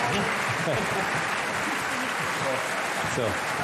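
Studio audience applauding steadily, a dense even clapping throughout.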